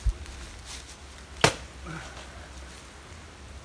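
Machete chopping into the soft, watery trunk of a banana plant: one sharp chop about one and a half seconds in, with a dull thud near the start and a weaker knock shortly after the chop.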